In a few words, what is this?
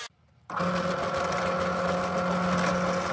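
power tools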